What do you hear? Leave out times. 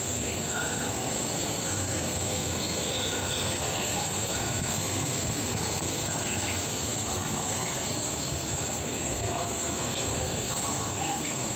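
Steady high-pitched insect chorus, crickets, running unbroken at low level.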